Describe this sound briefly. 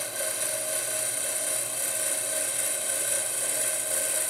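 Shop-built wood lathe spinning a banjo rim blank with a steady motor hum.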